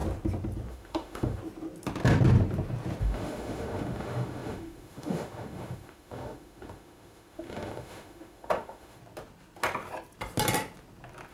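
Plastic casing of a Tesla A5 radio cassette recorder being handled and turned around, with a loud knock about two seconds in and scattered lighter clicks. A cluster of sharper plastic clicks near the end as the cover of the mains-cord compartment on the back is opened.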